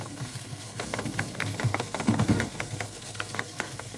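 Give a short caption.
Sammic CK-38V emulsifier's blades at 300 rpm chopping whole oranges in the bowl: many quick knocks and wet splattering against the bowl and lid over a low steady hum.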